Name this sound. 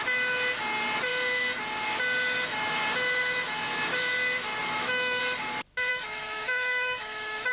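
siren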